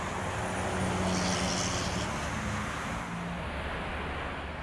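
Highway traffic going past: a steady rush of tyres and engines, swelling about a second in as a vehicle passes with a low engine hum that fades after about three and a half seconds.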